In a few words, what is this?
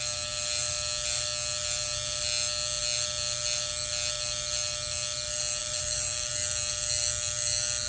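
hair clippers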